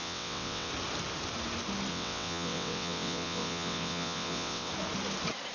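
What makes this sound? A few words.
ratchet wrench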